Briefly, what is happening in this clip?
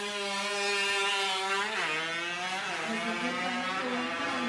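Tuned Honda Wave drag bike's small single-cylinder four-stroke engine revving hard at full throttle, its pitch climbing and dropping back repeatedly as it shifts up through the gears on a quarter-mile run.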